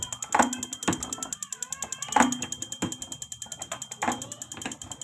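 Kobelco common-rail diesel injector ticking rapidly and evenly, about ten clicks a second, as a test bench pulses it and it sprays fuel. A few louder clacks stand out over the ticking.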